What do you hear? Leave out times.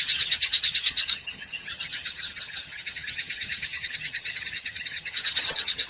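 Night-time chorus of calling insects and frogs.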